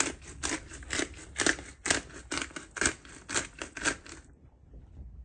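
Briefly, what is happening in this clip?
Hand pepper mill grinding pepper over a pan of pasta, ham and peas.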